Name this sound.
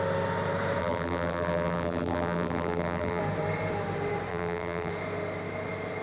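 train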